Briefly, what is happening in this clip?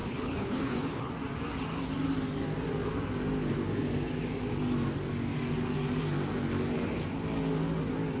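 Dirt track race cars running laps on the oval, their engines revving and rising and falling as they go by.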